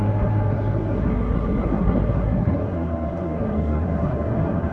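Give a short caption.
BCI Proma minibus driving, its engine hum and road noise heard from inside the passenger cabin.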